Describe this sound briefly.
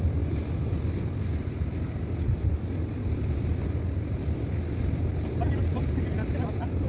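Wind rumbling on the microphone over the wash of surf.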